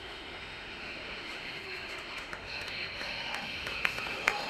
IronMan Frankfurt 2014
Marathon Finish Line - Cheers, cowbells and celebrations during the athletes arrival
Zoom H6 with SGH-6 Mic with wind muffler.